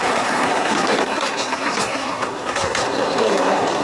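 An escalator running, with a steady mechanical rumble and irregular sharp clicks and knocks.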